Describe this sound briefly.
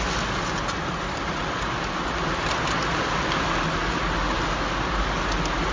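Steady rain falling on the car's roof and windscreen, heard from inside the cabin, over a constant low hum.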